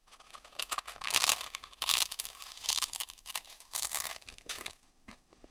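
A person chewing crunchy dry food close to the microphone, with loud crisp crunching for about four seconds that then dies down to a few faint clicks.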